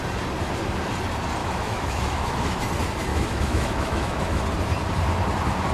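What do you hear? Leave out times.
Tank cars of a CN freight train rolling slowly past.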